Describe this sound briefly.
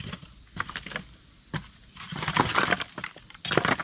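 Scrap plywood and lumber pieces being pulled from a pile on gravel: a string of irregular wooden knocks and clatters, with short stretches of scraping and crunching.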